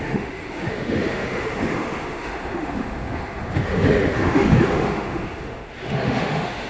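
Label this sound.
ocean waves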